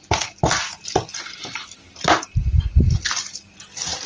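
A hand squeezing and mixing wet grated raw potato mass in a baking tin, giving a few irregular wet squelches, with a brief low rumble about three seconds in.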